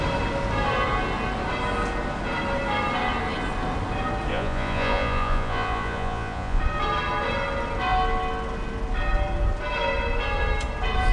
Dame Street, Dublin, Co. Dublin, Ireland - The Sunken Hum Broadcast 112 - Church Bells and City Traffic - 22 April 2013
Christchurch Cathedral in Dublin. Bells, voices, traffic, horsehoofs.